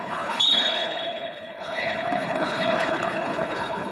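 A referee's whistle blown once, a steady shrill tone lasting about a second, starting just over half a second in.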